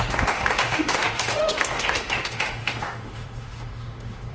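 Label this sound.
clapping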